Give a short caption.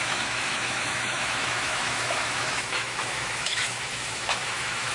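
Sliced zucchini, onion and carrot stir-frying in a large pan, a steady sizzle as they are tossed with tongs.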